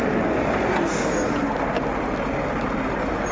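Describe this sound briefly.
Loaded heavy lorry driving past, its diesel engine running under a steady road rumble.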